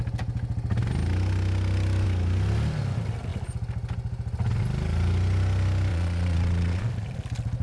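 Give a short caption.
ATV engine revving up and down over and over as the quad churns through a deep mud hole, its wheels working in the mud.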